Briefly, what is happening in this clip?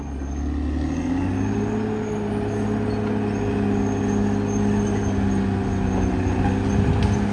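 Caterpillar D6R XL bulldozer's diesel engine running under work.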